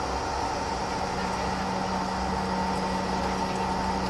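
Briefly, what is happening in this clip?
Cabin noise of a CRJ-700 with its rear-mounted General Electric CF34 turbofans idling.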